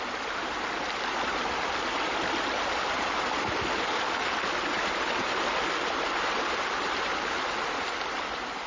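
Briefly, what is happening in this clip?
Pool bubbler jets splashing.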